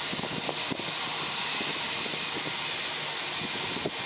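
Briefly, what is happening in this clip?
Steady high-pitched turbine whine over a broad rushing noise from a parked Jetstar Airbus A320.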